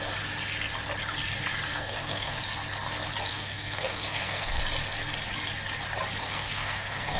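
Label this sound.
water tap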